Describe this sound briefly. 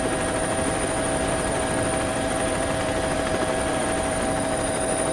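Helicopter running steadily: an even drone of rotor and turbine with a few constant whining tones, holding one level without rising or falling.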